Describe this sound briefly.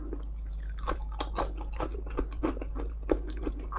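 A person biting into and chewing a slice of fresh cucumber.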